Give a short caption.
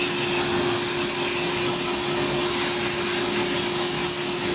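Blast-cabinet air gun hissing as it blasts abrasive media onto an aluminium engine cover, over a steady hum.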